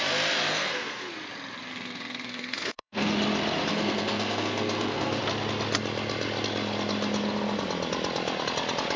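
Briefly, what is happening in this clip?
Gas two-stroke string trimmer running steadily at working speed.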